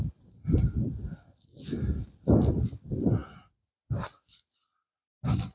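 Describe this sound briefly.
Strong wind buffeting the microphone in irregular gusts.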